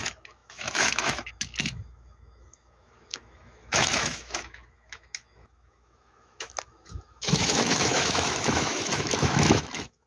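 Plastic delivery mailer bag crinkling and rustling as it is handled, in short bursts with a few sharp clicks, then a longer, louder stretch of rustling about seven seconds in as the contents are pulled out.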